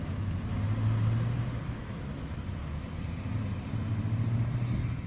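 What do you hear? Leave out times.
Road traffic: a car passes close.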